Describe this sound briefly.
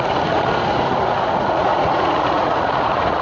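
Radio-controlled scale model helicopter, built as an AS350 Écureuil, in flight: its engine and rotor run continuously.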